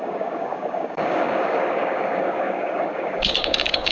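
Steady rushing drone of the aircraft cabin inside an aerial refuelling tanker's boom pod. Near the end, a rapid run of about ten sharp clicks in a second.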